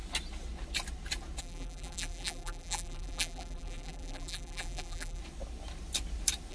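A man chewing food with his mouth closed, heard close up as a string of small, irregular mouth clicks, over a steady low rumble in the vehicle cab.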